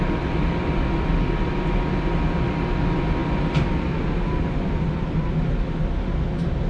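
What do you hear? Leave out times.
TTC Flexity Outlook streetcar in motion, heard from on board.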